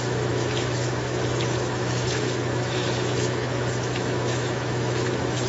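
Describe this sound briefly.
Forks shredding moist cooked pulled pork in a ceramic dish.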